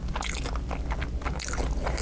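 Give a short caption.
Close-miked chewing and crunchy biting of fried meat pieces, a steady run of irregular crunches and wet chews.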